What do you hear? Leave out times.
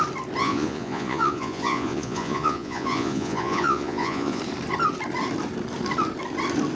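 Traditional hand-turned rice husking mill running: the clay upper drum grinding round on the lower, giving a steady rumble while paddy is husked.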